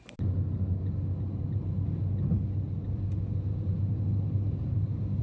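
Steady low rumble of road and engine noise heard inside a car driving at speed on a motorway, starting abruptly just under half a second in.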